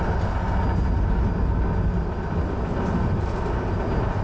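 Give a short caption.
Wind buffeting the microphone over the rush of sea water along a moving ship's hull, a steady low rumble.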